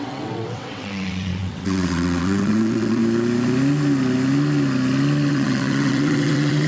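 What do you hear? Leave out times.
Lamborghini Murcielago V12 engine revving up and down repeatedly, its pitch rising and falling.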